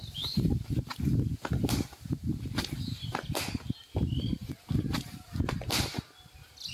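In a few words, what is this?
cricket bat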